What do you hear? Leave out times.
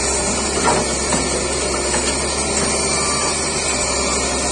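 Doosan wheeled excavator running steadily as its boom and bucket dig into dry soil.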